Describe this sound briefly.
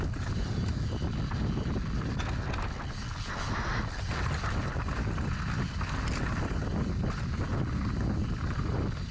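Mountain bike descending a dirt trail at speed: wind rushing over the helmet-camera microphone and tyres rolling over dirt, with frequent short clatters and knocks from the bike.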